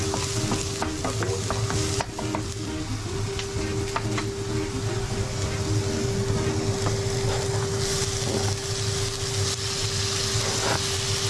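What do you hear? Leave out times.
Chopped onion and garlic sizzling in a frying pan, stirred and scraped with a wooden spatula.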